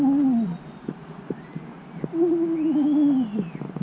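A ghost-like "woooo" moan made twice, each a wavering, drawn-out tone that sinks in pitch at its end, with a few short clicks in the gap between them.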